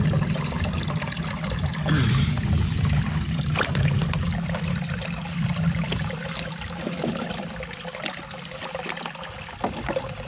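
Pond water trickling and sloshing as a plastic bottle trap is worked into the water by hand, with scattered small splashes and knocks, the sharpest about three and a half seconds in.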